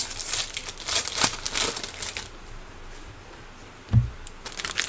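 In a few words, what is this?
card pack wrapper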